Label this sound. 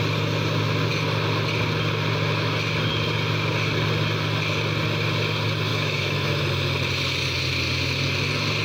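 drilling rig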